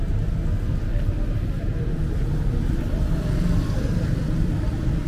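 Street traffic: a steady low rumble of motorbikes passing by.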